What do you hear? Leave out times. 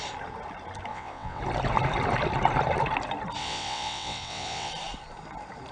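Scuba diver breathing underwater through a regulator.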